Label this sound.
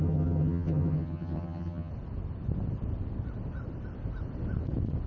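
wind noise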